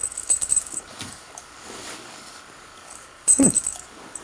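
A small toy ball rattling and jingling in two short bursts as a kitten bats it about, with a brief falling vocal sound during the second burst.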